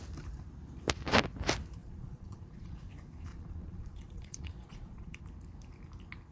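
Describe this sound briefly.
A kitten eating from a plastic container, with a steady run of small wet chewing clicks and smacks.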